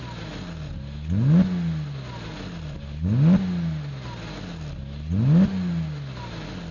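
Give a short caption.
Porsche Cayman 2.7's flat-six engine free-revved through a custom stainless-steel twin-tip sport exhaust.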